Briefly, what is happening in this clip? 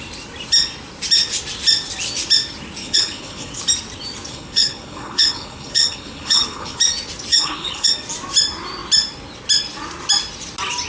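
Spur-winged lapwing calling faintly.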